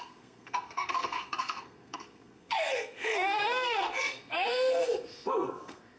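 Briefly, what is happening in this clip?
A toddler laughing in a string of short bursts.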